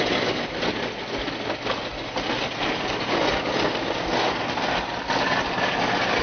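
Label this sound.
model train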